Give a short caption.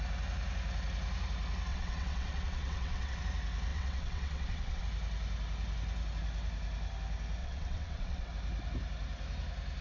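Harley-Davidson Fat Bob 114's Milwaukee-Eight 114 V-twin idling steadily through its stock exhaust, just after being started.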